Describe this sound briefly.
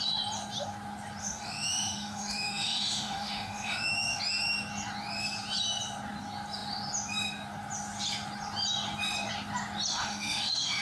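Birds chirping and calling over and over, short arching calls in quick succession, over a steady low hum.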